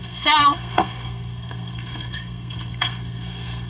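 Oil bubbling faintly around an onion ring deep-frying in a pot, over a low steady hum. A utensil gives two sharp taps on the pot, about a second in and again about three seconds in.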